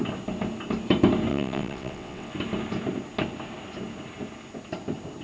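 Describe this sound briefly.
Fireworks and firecrackers going off in the distance.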